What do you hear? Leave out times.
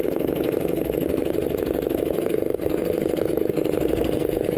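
Go-kart engine heard from onboard, running with a steady high note under full throttle.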